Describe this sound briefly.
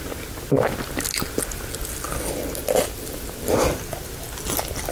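Close-miked ASMR eating: chewing and biting into a toasted sub sandwich.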